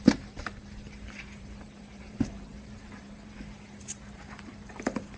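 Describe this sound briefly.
A cat wrestling and biting a catnip toy while rolling on the floor: irregular clicks, taps and soft thumps, a few of them sharp and loud.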